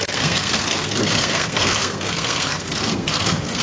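Many press camera shutters clicking rapidly and overlapping, mixed with rustling and a faint murmur of voices in a crowded room.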